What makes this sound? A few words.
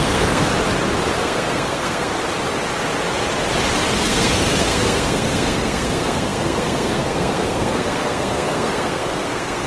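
ocean waves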